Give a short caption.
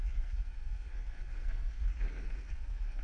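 Heavy wind buffeting on the microphone of a camera on a fast-moving road bike: a loud, steady low rumble with a fainter hiss above it.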